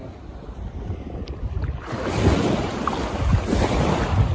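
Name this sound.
waves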